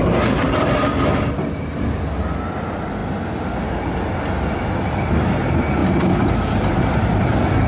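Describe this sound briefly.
Terex RH30F hydraulic mining excavator running steadily while its Xcentric XR80 vibrating ripper works into rock.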